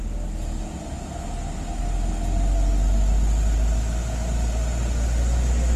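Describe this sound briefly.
Diesel engines of heavy sugarcane trucks approaching, a deep engine rumble growing louder, with a whining note that slowly drifts in pitch.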